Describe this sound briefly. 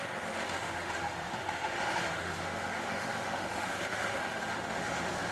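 Cummins 220 diesel engine of a four-axle truck carrier under a Lima Model 65-T cable shovel, running steadily as the rig creeps along at low speed.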